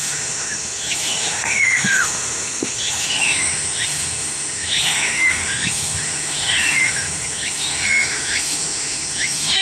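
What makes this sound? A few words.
cat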